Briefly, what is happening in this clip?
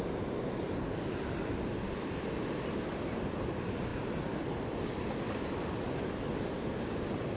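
Steady rush of fast river current and whitewater pouring through a low dam's gates, heard close to the water surface.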